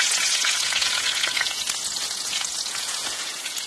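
Hot grease sizzling in a cast iron frying pan, with small pops, slowly dying down.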